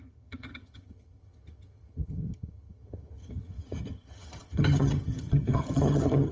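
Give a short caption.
Ratchet wrench and socket running down the hub nut on a Volvo TGB portal axle, with metallic clattering and ratchet clicks.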